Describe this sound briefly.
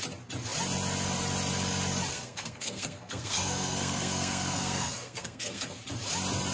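Automatic rotor winding machine winding copper wire onto a small electric-motor rotor.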